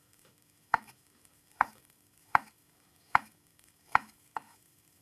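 Chef's knife cutting through beetroot and knocking on a wooden cutting board: six slow, separate chops, about one every second.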